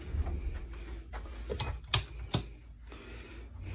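Footsteps and handling noise from a hand-held phone being carried across a room: a low rumble with three sharp clicks close together about two seconds in, the middle one loudest.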